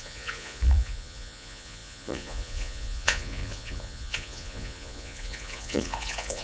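Tap water running into a kitchen sink, with a dull thump about half a second in and a few sharp clicks.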